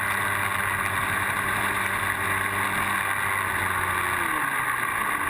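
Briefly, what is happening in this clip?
Electric brushless outrunner motor (Exceed RC Rocket 3015, 1200kv) spinning a 9x4.5 APC propeller on an RC plane, heard from the plane itself: a steady motor hum that steps in pitch as the throttle changes.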